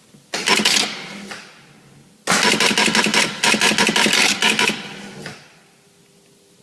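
Gottlieb Gypsy Queen electromechanical pinball machine's backbox mechanisms clattering: two bursts of rapid clicking from relays and stepper units, a short one about half a second in and a longer one of about three seconds. A faint steady hum follows.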